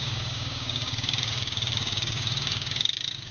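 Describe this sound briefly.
Honda Rancher 420 ATV's single-cylinder four-stroke engine running steadily at low speed while riding through shallow floodwater.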